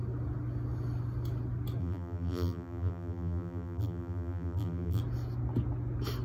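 Scattered faint computer mouse clicks over a steady low electrical hum.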